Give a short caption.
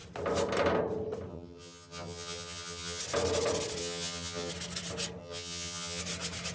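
Paintbrush scrubbing red primer onto a sheet-metal signboard.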